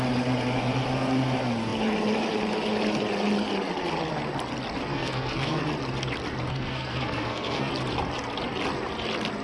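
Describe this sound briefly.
RC model boat running across choppy water, heard from a camera mounted on its bow.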